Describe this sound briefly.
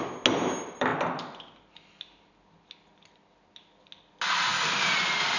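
A benchtop drill press with a hole saw cutting into a plywood block.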